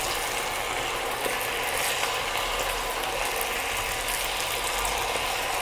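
Maida-and-cornflour-coated cauliflower florets deep-frying in hot oil over a high flame: a steady crackling sizzle.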